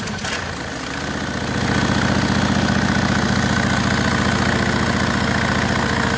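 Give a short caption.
Briggs & Stratton Vanguard V-twin overhead-valve engine cranked and catching almost at once.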